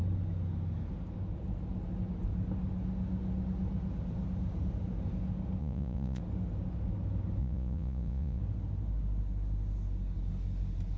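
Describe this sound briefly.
Supercharged 5.7 L 350 V8 (B&M Whipple blower, Flowmaster dual exhaust) in a 1984 Chevrolet C10 pulling along at moderate speed, heard from inside the cab as a low, steady exhaust drone.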